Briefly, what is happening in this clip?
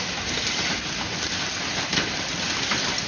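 Heavy rain with large hailstones falling: a steady hiss of rain peppered with many sharp knocks of hailstones striking hard surfaces.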